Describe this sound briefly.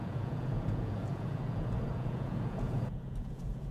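Car driving, a steady low engine and road rumble heard from inside the cabin.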